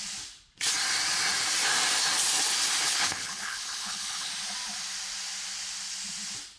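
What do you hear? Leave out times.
CNC plasma cutter torch hissing as it cuts metal sheet.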